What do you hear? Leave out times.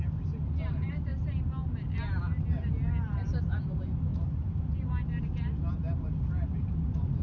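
Steady low rumble of a car running, heard from inside its cabin, with faint voices murmuring at times.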